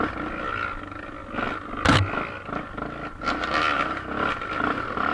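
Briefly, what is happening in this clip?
Yamaha TT600R enduro motorcycle's single-cylinder engine running at low speed up a rocky trail, with sharp knocks now and then as the bike strikes stones.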